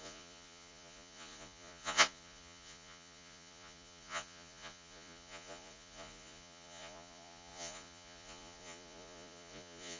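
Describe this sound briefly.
Irregular small clicks and snaps of plastic T-tap splice connectors being squeezed shut with pliers and spade connectors plugged in, amid quiet wire handling.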